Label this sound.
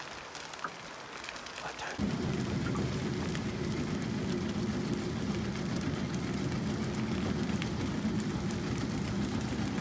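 bushfire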